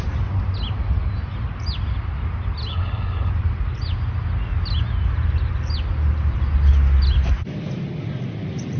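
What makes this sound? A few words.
golf club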